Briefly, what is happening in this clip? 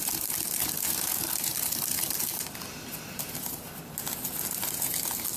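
Cardstock flower petals rustling and crinkling as a stylus presses and curls them against a sheet of paper, in stretches broken by short pauses.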